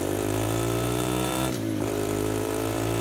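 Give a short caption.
Small Honda CRF dirt bike's single-cylinder four-stroke engine revved and held at high revs, the pitch climbing slowly.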